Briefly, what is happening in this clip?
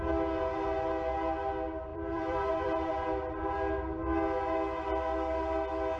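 Union Pacific diesel locomotive's air horn sounding a long run of blasts, long and short, beginning with a long-long-short-long pattern, the grade-crossing signal.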